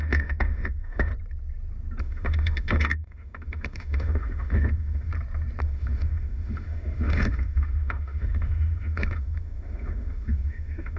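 Splashing and irregular knocks of a bluefin tuna being handled at the side of a small aluminium boat, over a steady low rumble.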